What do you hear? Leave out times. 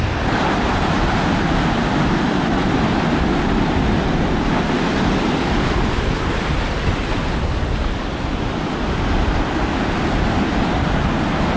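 Ocean waves breaking and washing up the shore in a steady rush, with wind rumbling on the microphone.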